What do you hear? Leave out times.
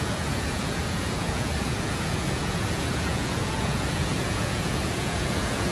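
Steady, loud rushing of falling water from the Rain Vortex, the large indoor waterfall at Jewel Changi Airport.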